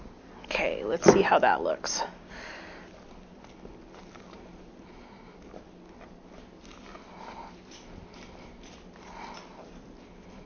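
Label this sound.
hand mixer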